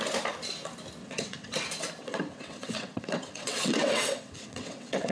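Hard items clinking and clattering against a plastic carrying case and each other as a refrigerant identifier kit is handled and unpacked, with irregular clicks and rustling; the loudest clatter comes about three and a half seconds in.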